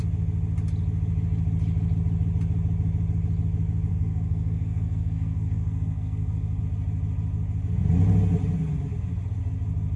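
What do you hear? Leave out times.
Exhaust of a 2019 Ram 1500's 5.7-litre Hemi V8 through a Flowmaster Super 10 muffler with the first resonator deleted, fast-idling steadily after a cold start.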